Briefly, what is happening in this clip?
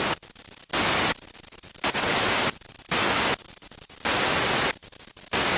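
Videotape playback static from a stretch of tape with no recorded signal.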